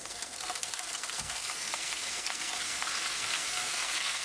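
Raw ground beef sizzling in hot melted butter as it is pressed into a skillet, the frying growing louder over the first couple of seconds and then holding steady.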